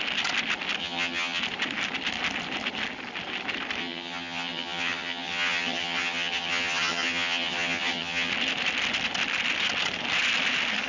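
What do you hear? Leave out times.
Specialized Epic Pro mountain bike running fast down dirt singletrack: a constant hiss of knobby tyres on dirt and gravel, broken by many sharp clicks and rattles as the bike bounces over the trail.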